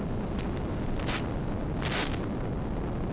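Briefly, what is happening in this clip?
Steady rushing noise on the analog FPV video link's audio while the Carbon Cub S2 RC plane is in flight.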